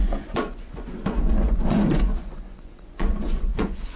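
Handling noise from a plastic evaporative air cooler: a scattered series of knocks and clicks as the unit is moved and its casing handled.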